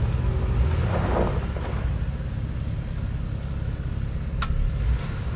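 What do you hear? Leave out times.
Jeep Wrangler Rubicon engine running at low revs as the Jeep crawls slowly over rocks, with a continuous low rumble and a few brief knocks scattered through.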